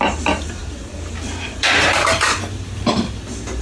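Kitchen dishes and cookware being handled: a few light clinks and knocks, with a louder clatter about one and a half seconds in.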